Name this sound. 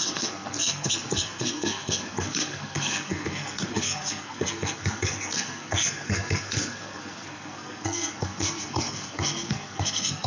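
stylus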